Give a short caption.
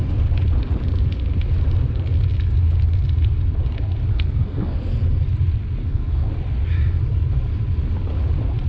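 Wind buffeting the microphone of a camera on a moving bicycle, over the low rumble of tyres on the towpath, with scattered small clicks and rattles.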